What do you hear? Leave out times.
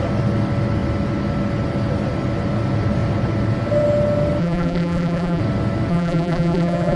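Steady jet engine and rushing air noise inside a Boeing 787 cabin during the climb after take-off, with a constant hum of several steady tones.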